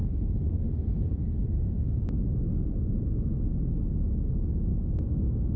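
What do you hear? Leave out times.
Jet airliner cabin noise: a steady, loud roar of engines and rushing air while climbing out.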